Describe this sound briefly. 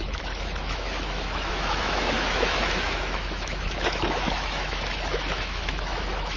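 Sea surf surging and washing against an ice floe in three swells, with a few short honking penguin calls in between.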